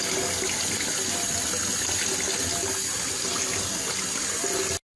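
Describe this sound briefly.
Water running from a tap into a bathtub, a steady hiss.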